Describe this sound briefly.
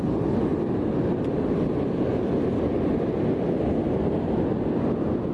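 Strong wind rumbling on the microphone, mixed with the wash of heavy surf breaking on the beach: a steady, loud noise with no pauses.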